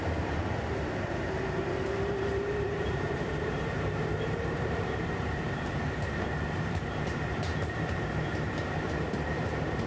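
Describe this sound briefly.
Volvo B7TL bus's six-cylinder diesel engine and drivetrain heard from inside the passenger saloon while the bus drives: a steady low rumble with a high whine held throughout.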